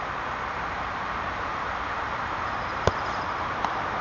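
A football is struck hard about three seconds in, giving a single sharp thud, followed less than a second later by a fainter knock, over steady background noise.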